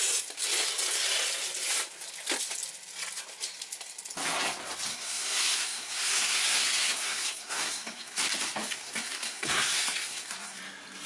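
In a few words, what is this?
car engine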